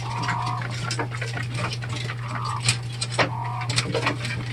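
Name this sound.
quail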